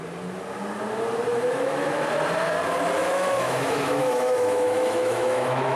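Ferrari F355 Spider's 3.5-litre V8 accelerating away, its note rising and growing louder through one gear. It drops at an upshift about three and a half seconds in, then pulls on at a steady pitch.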